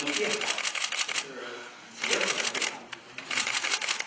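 Press cameras' shutters firing in rapid bursts of clicks, three runs with short gaps between them, over a low murmur of voices.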